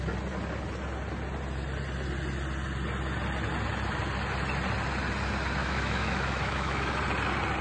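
Doosan DX85R excavator's diesel engine running steadily as the machine travels and slews close by.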